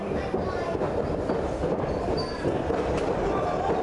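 Steady din of a crowd's chatter and murmur in a hall, many voices blurred together.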